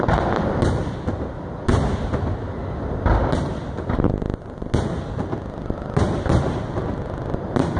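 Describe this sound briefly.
Aerial firework shells bursting.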